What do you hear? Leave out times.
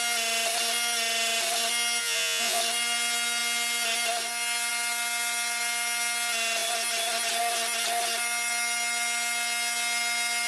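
Hydraulic forging press running, its electric motor and pump giving a steady hum with a whine above it and no impacts.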